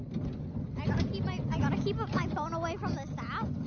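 Riders screaming and shouting in high voices on a small roller coaster, over the steady rumble of the car running along the track. The loudest cries come about a second in and last until near the end.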